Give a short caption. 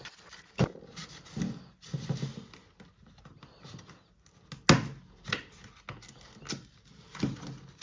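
Irregular plastic clicks, knocks and scraping as the fabric grille of a JBL Link 10 Bluetooth speaker is worked off its plastic body by hand.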